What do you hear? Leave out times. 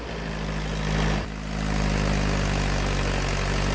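Mahindra 575 DI tractor's four-cylinder diesel engine running steadily under load while pulling a rotavator through soil.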